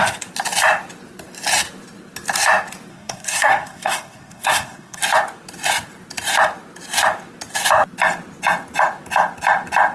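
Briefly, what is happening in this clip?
Chef's knife on a wooden cutting board: a few slow cuts through a whole onion.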